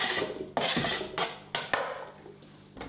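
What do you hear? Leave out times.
A cleaver chopping cherry tomatoes on a wooden cutting board: irregular knife strikes and scraping against the board.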